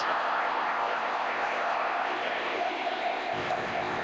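Football stadium crowd cheering just after a goal: a steady, dense noise of many voices, with a few single voices faintly standing out.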